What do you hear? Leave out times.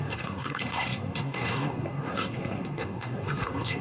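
Close-up chewing and crunching of raw salad vegetables such as lettuce leaves and cucumber, in many irregular bites.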